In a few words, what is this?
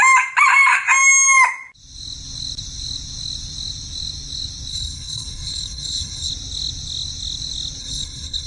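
rooster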